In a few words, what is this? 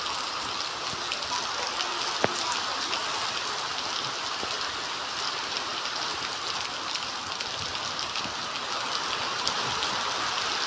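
rain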